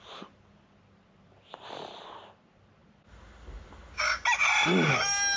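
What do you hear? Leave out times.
Four short hissy sounds.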